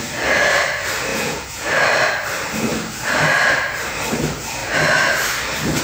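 A person breathing hard in rhythm with sit-ups: a forceful breath on each repetition, about every second and a half.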